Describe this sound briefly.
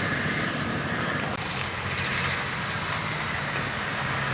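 Diesel semi trucks passing on a highway, engine running and tyres on the road, in a steady rush of traffic noise.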